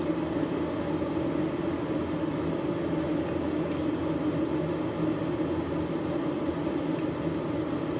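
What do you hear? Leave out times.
Steady mechanical hum with an even level throughout, with a few faint clicks of chewing now and then.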